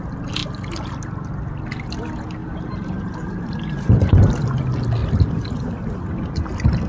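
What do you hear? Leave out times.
Aerial fireworks shells bursting in sharp, distant booms.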